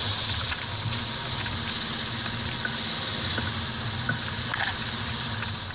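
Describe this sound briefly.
Maruti Suzuki Vitara Brezza crawling over a rough gravel track, heard from inside the cabin as a steady low engine and tyre hum.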